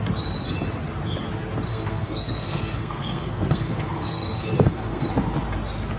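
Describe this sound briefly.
Insects droning in a steady, high, even buzz.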